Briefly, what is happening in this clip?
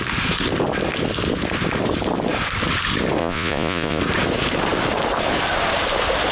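Wind rushing over the microphone, with tyre noise, as a bicycle rolls downhill on a paved road.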